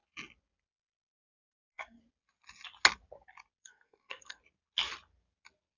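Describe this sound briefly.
People chewing and biting into pizza: scattered irregular crunches and mouth clicks.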